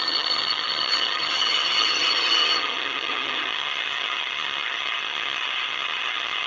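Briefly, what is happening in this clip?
Brawa V100 (BR 213) model diesel locomotive with a sound decoder running on a model railway: a steady mechanical whir and clatter of the model's drive and wheels on the track, mixed with the decoder's diesel sound.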